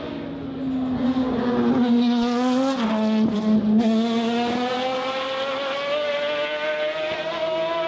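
Racing prototype's engine at high revs as it passes close by; its pitch drops about two and a half seconds in, then climbs steadily as it accelerates away.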